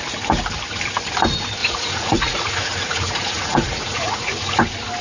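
Water splashing and dripping in separate small drops, about one a second and unevenly spaced, over a steady hiss.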